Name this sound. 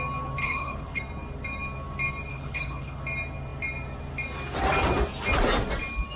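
steam locomotive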